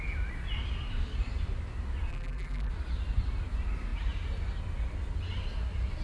cologne, stadtgarten, mittlere wiese, unter baum
stadtgarten park - mittlere wiese - unter kleinerem baum - baum art: berg ahorn - nachmittags
projekt klang raum garten - soundmap stadtgarten